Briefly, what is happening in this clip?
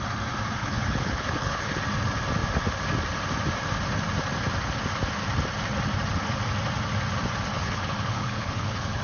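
Toyota 3.4-litre V6 engine of a 2000 4Runner idling steadily, heard from over the open engine bay.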